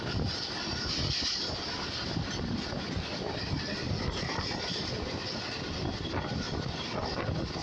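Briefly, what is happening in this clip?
Passenger train coach running along the track, heard from its open doorway: a steady rumble and rush of steel wheels on the rails.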